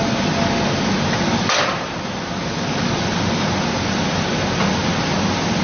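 Steady loud running noise of a SMERAL LKM 4000 hot forging press and forge-shop machinery, with one sharp metallic impact about one and a half seconds in.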